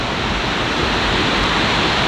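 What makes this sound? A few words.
stream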